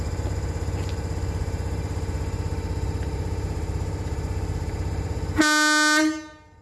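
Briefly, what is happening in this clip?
British Rail Class 43 HST power car's diesel engine idling.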